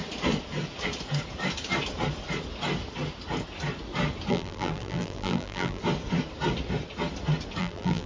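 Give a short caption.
Ridable miniature live-steam locomotive chuffing in a steady, even rhythm as it runs along the track, over a low rumble of the train rolling on the rails.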